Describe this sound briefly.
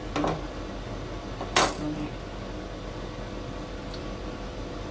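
Kitchen utensils and dishes clinking and knocking a handful of times.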